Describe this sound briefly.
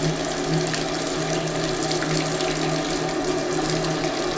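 Water from a scrub-sink faucet running steadily into the basin while hands and forearms are rinsed under the stream with plain water.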